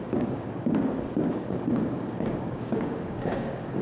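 Footsteps on a wooden stage floor, about two steps a second, each a short knock.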